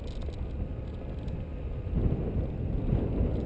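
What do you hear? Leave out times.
Car driving down a loose gravel dirt track: a steady rumble of tyres over stones mixed with wind noise.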